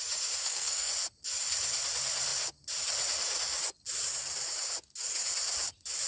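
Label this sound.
bird chick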